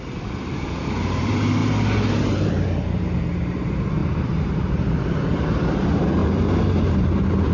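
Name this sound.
fire truck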